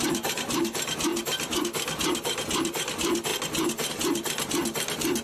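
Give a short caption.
Old Ruston Hornsby stationary diesel engine running steadily under load.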